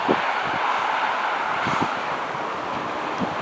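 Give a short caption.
Wind buffeting the camera microphone in gusts over a steady outdoor hiss. The gusts come as short low thumps.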